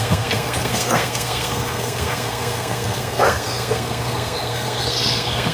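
A dog gives a few short, sharp barks spread through the stretch, the loudest a little past the middle.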